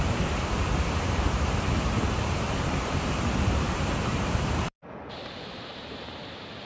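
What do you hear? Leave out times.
Steady, loud rushing noise of a secondary steam eruption, steam blasting out where rainwater has reached buried hot pyroclastic-flow deposits.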